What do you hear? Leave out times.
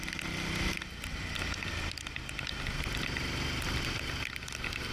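Ducati Hypermotard's L-twin engine under way on the road.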